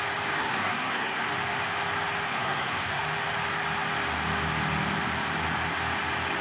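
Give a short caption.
Electric hand drill spinning a motorcycle engine valve while carbon is scraped off its head, a steady scraping hiss over the drill's whine.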